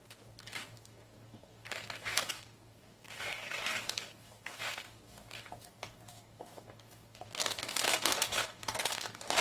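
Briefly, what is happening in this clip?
Plastic zip bag crinkling as crumbly ramen noodle dough is packed into it and kneaded through the plastic. A few short rustles come first.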